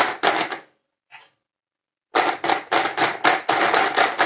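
Plastic toothed wheels of a clown toy mill being turned by hand, clicking rapidly at about six clicks a second, in a short run and then, after a pause, a longer one.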